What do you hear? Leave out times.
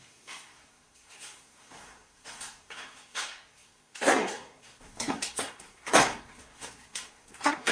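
Boxes and small items being handled on a wooden workshop shelf: irregular knocks, clatter and scraping.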